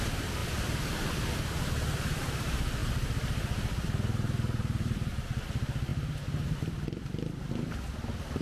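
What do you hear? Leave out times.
Heavy rain on a flooded city street.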